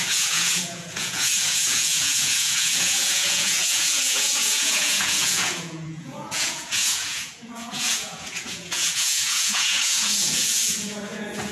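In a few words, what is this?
sandpaper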